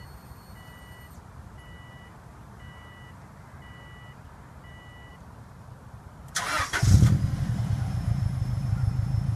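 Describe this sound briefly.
2005 Subaru Baja Turbo's turbocharged flat-four started through an aftermarket muffler. About six soft beeps come first, evenly spaced.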